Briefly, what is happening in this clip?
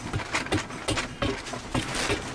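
Irregular metal clinks and knocks of hand tools working on a bare Yanmar 2GM diesel engine block during teardown.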